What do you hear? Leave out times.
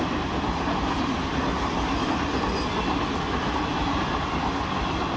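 Express passenger train hauled by a WAP-4 electric locomotive passing at speed without stopping.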